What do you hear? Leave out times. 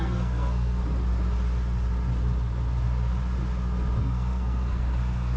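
Outboard motor of a small motorboat running steadily under way, a low drone, over a constant rush of wind and water.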